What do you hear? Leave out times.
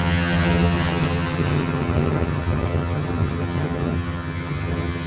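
Road traffic at a busy city junction: cars and motor scooters driving past close by, engines running and tyres on the road. The noise is steady.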